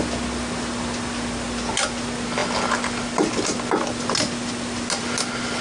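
Light, sharp metal clicks and ticks, about seven spread over a few seconds, as a top piston ring is fitted by hand into its groove on an LS 5.3L piston. A steady low hum runs underneath.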